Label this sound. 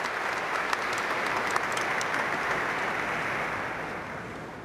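applause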